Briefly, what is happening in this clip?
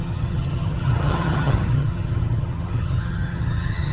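Traxxas Slash 4x4 RC car's Hobbywing 4274 brushless motor whining at speed as the car runs back toward and past.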